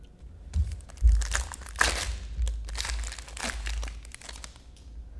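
Plastic wrapper of a trading-card pack crinkling and rustling in the hands as it is opened, in a run of short scratchy rustles that die away near the end.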